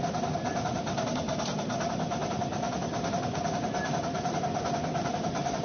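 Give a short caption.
Ride-on miniature park railway train running steadily along the track, heard from a passenger car: continuous mechanical running noise with a steady tone through it.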